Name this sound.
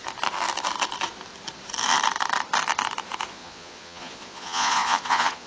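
fingernails on book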